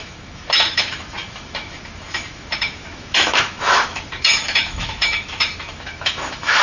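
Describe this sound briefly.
Hand socket ratchet clicking as bolts are tightened into a steel rack bracket.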